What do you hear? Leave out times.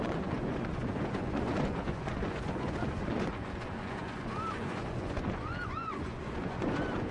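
Heavy wind buffeting the microphone over the steady rumble of a wooden roller coaster train running along its track.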